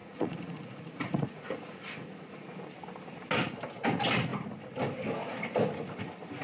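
Kitchen cupboard doors and drawers being opened and shut while someone rummages through them: a series of knocks and bangs, the loudest about three and a half seconds in.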